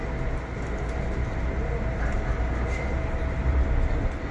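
MTR Kwun Tong Line M-Train, heard from inside the car as it pulls out of a station platform: a steady rumble of running gear and traction motors, growing a little louder near the end.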